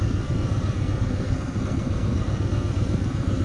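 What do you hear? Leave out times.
Kawasaki VN2000's big V-twin engine running steadily under way at a constant pace.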